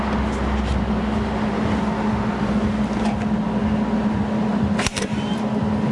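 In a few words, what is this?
MIG welder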